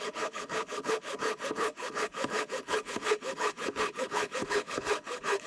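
Hand saw cutting through a wooden pole in rapid, even strokes as a shelter post is trimmed to length. The strokes stop shortly before the end, followed by a single thump.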